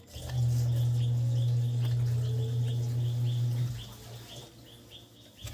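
A loud, low, steady hum comes in about half a second in and stops about four seconds in. Under it, a bird chirps over and over, about three short chirps a second. A few sharp clicks come near the end.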